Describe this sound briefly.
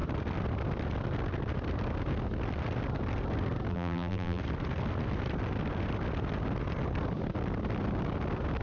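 Steady, loud wind rumble on the microphone of a camera mounted outside a moving car, mixed with the car's road noise.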